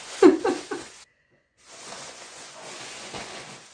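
Thin plastic dog poop bag rustling and crinkling steadily as it is untied and pulled open, after a brief bit of voice in the first second and a short dead gap.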